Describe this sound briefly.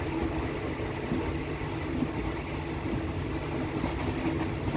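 Diesel-hauled express train running at speed. First comes the noise of wheels on rail and wind past the open side.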